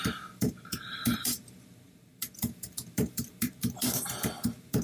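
Keys tapped on a computer keyboard: irregular clicks, several a second, with a short pause about two seconds in.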